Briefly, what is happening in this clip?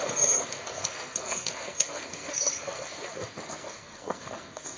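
Dogs swimming and paddling in a muddy pond, the water splashing and sloshing unevenly.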